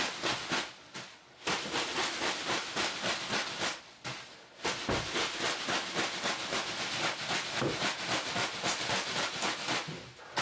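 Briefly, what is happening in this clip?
Bath broom (venik) strokes in a steam room.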